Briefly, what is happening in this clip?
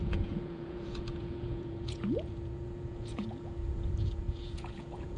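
Fly line being stripped in by hand in short pulls during a topwater gurgler retrieve, with scattered light clicks and scuffs of line and rod handling. A steady low hum and a low rumble run underneath.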